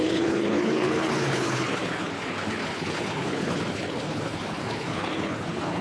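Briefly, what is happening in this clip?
Several demolition derby trucks' engines revving hard, their pitch climbing and falling as they accelerate and back off.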